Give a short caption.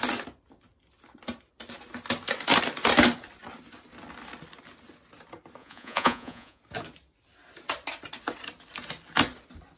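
A cardboard shipping box being opened by hand: packing tape slit and torn, flaps pulled back and an inner carton slid out. The result is a run of irregular cardboard scrapes, rips and rustles.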